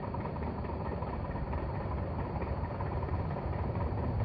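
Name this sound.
bulldozer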